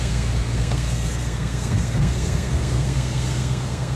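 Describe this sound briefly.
Engine drone and road noise from inside a moving vehicle, steady throughout.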